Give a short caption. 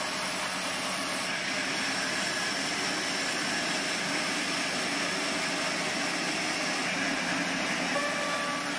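Large band saw running and ripping a squared timber, a steady whir of blade and wood with a faint whine that wavers in pitch.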